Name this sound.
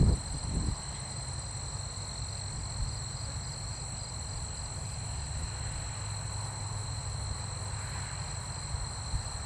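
aircraft engine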